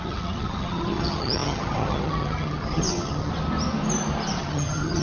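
A small bird giving short, high chirps, a quick run of them in the second half, over a steady low background rumble. A single sharp click comes about two and a half seconds in.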